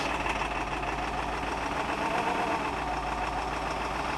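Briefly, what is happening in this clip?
A 2003 Ford E350's 7.3-litre Power Stroke turbo diesel V8 cold-starting at about −16 °C after under an hour on the block heater.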